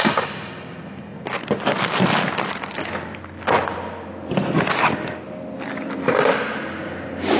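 Small survival-gear items being handled and moved: plastic packets crinkling and rustling, with a few sharp clicks and knocks as items are put down on a table.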